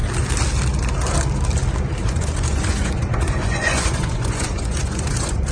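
A metal ladle stirring through a pot of chunky soup with soft, small liquid sloshes, over a steady low hiss and hum.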